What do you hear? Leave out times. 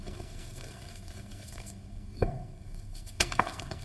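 Reformed gym chalk crushed and crumbled between the fingers: a steady soft crunching and crumbling of chalk and powder, with a sharp snap now and then as a piece breaks.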